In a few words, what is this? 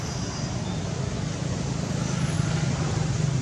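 traffic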